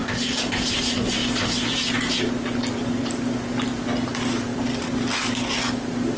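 Close-miked chewing of a mouthful of burger: soft wet clicks and crunches, dense in the first couple of seconds and again about five seconds in. A steady low hum runs underneath.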